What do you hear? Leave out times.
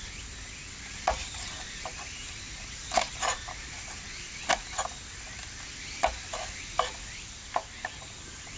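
Folding knife chopping garlic cloves on a wooden cutting board.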